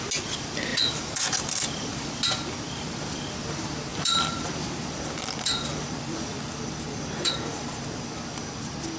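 A steel piston ring clinking against the cylinder wall as it is pushed down into the bore to check its fit and end gap. The clicks are light and metallic, each with a brief ringing tone, and come in a loose string; the loudest is about four seconds in, with a cluster of quick clicks near the start.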